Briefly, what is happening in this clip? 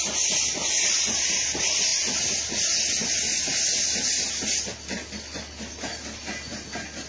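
Steam locomotive hauling a passenger train past.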